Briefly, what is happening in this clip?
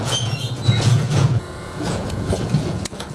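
Hydraulic cattle squeeze chute being worked.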